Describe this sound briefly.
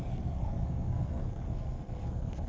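Steady low road and engine rumble of a car driving along a road, heard from inside the cabin.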